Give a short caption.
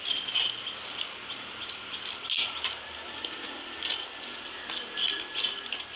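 Dried coconut frond leaflets crackling and rustling as they are folded and woven into a plaited mat by hand.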